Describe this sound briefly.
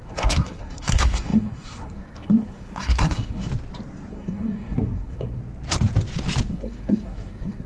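A run of knocks, thumps and clicks as a landing net is brought aboard a small boat and a freshly caught flathead flaps on the carpeted deck while it is handled and unhooked.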